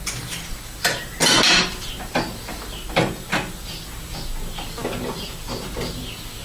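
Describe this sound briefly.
Scattered metal knocks and clicks as parts are handled and clamped in a drill-press vise, two of them sharp and loud.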